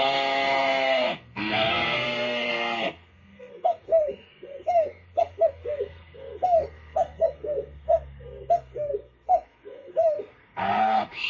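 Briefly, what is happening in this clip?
A man imitating farmyard fowl with his voice: a string of short gliding calls.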